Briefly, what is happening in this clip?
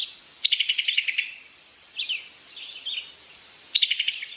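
Small songbirds chirping and calling.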